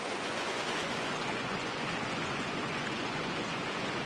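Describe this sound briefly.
Running water from a stream.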